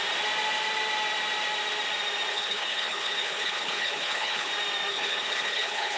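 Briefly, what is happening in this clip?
Electric hand drill running slowly and steadily with a pitched whine, boring down through a Model T Ford engine's lifter bore into the cast-iron valve guide.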